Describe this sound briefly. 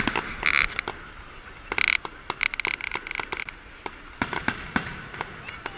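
Aerial fireworks display: shells bursting in a rapid run of bangs and crackles, with crowd voices underneath.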